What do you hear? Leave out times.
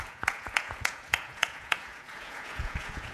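Audience applauding.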